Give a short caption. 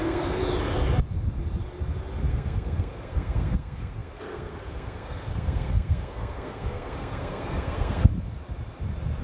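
Engine and propeller of a motorized hang glider droning overhead in flight.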